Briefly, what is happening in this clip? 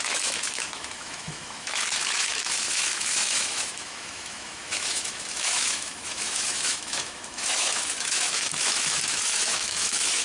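Kitchen knife chopping thin egg omelette on a plastic cutting board.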